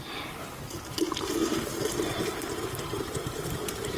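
Milk being ladled and poured in a metal pot, a steady liquid sound that starts with a clink about a second in, with faint ticks from a small wood fire.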